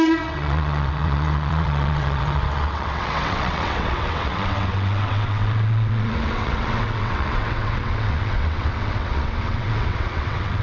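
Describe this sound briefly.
CPH railmotor's diesel engine pulling away from a station.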